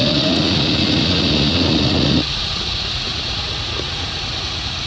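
Four-wheel drive crawling up a rutted track, its engine running under load with a whine that rises in pitch. About two and a half seconds in, the sound cuts abruptly to a quieter, steady running sound with a high hiss over it.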